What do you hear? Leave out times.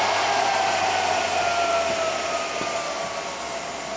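Electric drill bit sharpener's grinding-wheel motor spinning down after being switched off: a whine that falls steadily in pitch while the whole sound fades away.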